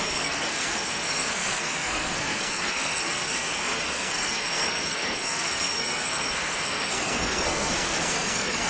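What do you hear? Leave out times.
CNC plasma torch cutting steel plate: a steady, loud hiss of the arc and gas jet, with a faint high whine.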